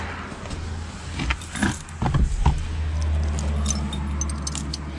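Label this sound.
car engine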